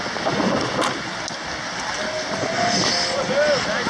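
Wind rushing over the microphone, with faint distant voices near the end and a couple of sharp clicks in the first half.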